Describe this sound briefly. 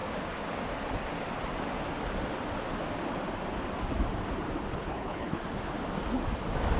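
Steady rushing wind on a mountainside.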